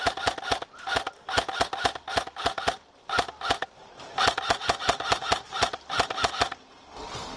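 Magpul PTS Masada CQB electric airsoft rifle (AEG) fired in rapid single shots, about four or five a second, in several strings with short pauses. The firing stops about three-quarters of the way through.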